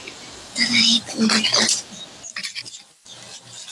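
Mostly quiet video-call audio with a few faint, brief voice sounds about one to two seconds in, followed by a few soft clicks.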